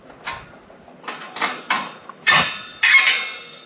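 Sharp metal clanks with a short ring, about six spread over a few seconds and loudest past the middle: a wrench knocking on a metal gate's hinge bolts and frame as they are tightened.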